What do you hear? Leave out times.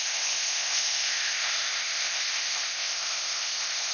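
Chopped fresh fenugreek leaves sizzling steadily in hot mustard oil in a kadhai, just after being added to the pan.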